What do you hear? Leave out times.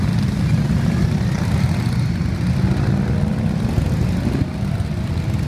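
A column of V-twin cruiser and touring motorcycles riding past one after another, engines rumbling continuously and revving up in rising sweeps as each bike pulls away.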